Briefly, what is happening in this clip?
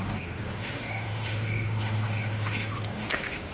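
Water poured from a coconut-shell ladle into a clay bowl, trickling and splashing in quick irregular drops.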